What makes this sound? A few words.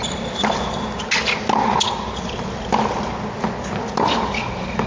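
tennis ball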